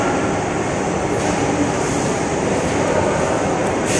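Steady, even rumbling background noise of a large railway station hall, with no distinct events.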